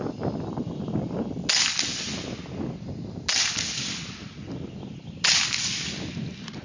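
Three suppressed shots from a Ruger Mark IV .22LR pistol, a couple of seconds apart: each a short, sharp crack with a fading hiss. A steady low rumble sits under them.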